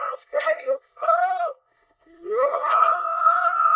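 A child's high voice making wordless sounds: three short wavering cries, then a long rising howl held for about a second and a half.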